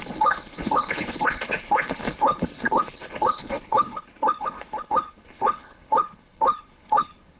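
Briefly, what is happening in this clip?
White-breasted waterhen calls.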